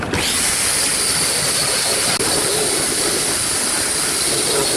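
Steady hiss that starts suddenly about a third of a second in, with a few faint clicks of wooden strips being set down.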